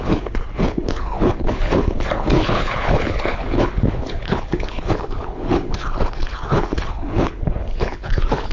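Crushed ice being chewed close to a clip-on microphone: rapid, loud crunching and crackling. About two and a half seconds in, a metal spoon scrapes and scoops through the crushed ice in the pot.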